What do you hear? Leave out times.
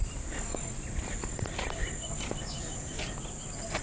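Rural outdoor ambience.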